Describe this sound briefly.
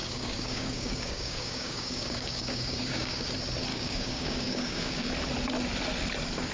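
Santa Cruz Chameleon hardtail mountain bike riding a dirt singletrack.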